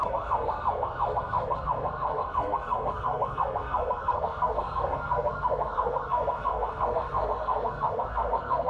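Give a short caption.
Emergency vehicle siren in a fast yelp.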